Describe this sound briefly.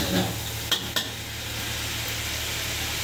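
Chicken, onion and green peppers sizzling in a hot iron wok while a metal spatula scrapes and clinks against the pan in quick, irregular strokes as the stir-fry is tossed. A steady low hum runs underneath.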